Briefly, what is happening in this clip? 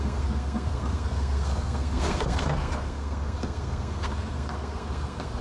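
Honeybees buzzing steadily around a hive box, over a low steady rumble.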